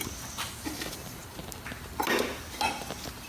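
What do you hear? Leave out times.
New front brake pads being dry-fitted into a Dodge Caliber's caliper bracket and its metal pad clips: a few sharp metal clicks.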